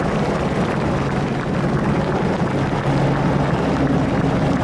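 Light helicopter flying low overhead just after lift-off: steady rotor and engine noise with a low, even hum.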